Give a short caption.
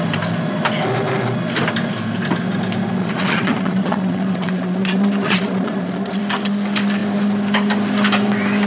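Aircraft cockpit sounds before taxi.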